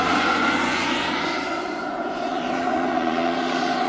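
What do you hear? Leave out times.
Scale RC turbine helicopter in flight: the steady whine of its small gas turbine and rotors.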